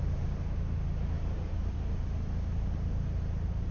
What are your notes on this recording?
sounds of the Baltic shore with almost continuous ship and air traffic